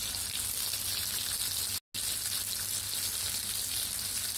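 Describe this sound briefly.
Oil sizzling steadily around a whole masala-coated fish shallow-frying in a wide, flat iron pan, with faint scattered crackles.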